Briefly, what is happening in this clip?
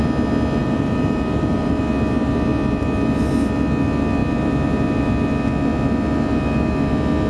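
Steady cabin drone of an Airbus A319 airliner climbing after takeoff, heard from inside the cabin: a low rush of jet engines and airflow with a few steady whining tones over it.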